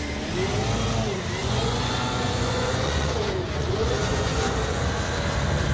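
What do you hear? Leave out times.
Peterbilt 520 garbage truck running alongside, with its McNeilus ZR automated side-loader arm working a curbside cart.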